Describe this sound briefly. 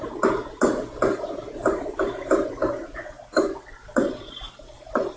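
Pen writing on a board.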